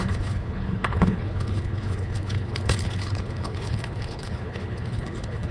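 Small clear zip-lock plastic bag crinkling faintly as it is handled and opened and a rubber connector strip is drawn out, with two light clicks about half a second in.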